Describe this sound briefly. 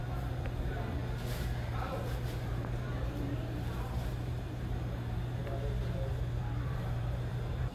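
A steady low mechanical hum with faint voices in the background.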